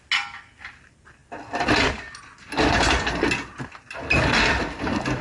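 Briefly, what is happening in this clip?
Engine hoist being worked to lift a stripped car body: short bursts of metallic rattling and ratcheting.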